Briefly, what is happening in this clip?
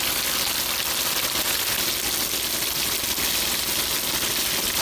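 Water spraying from a shower head and pattering down in a steady stream.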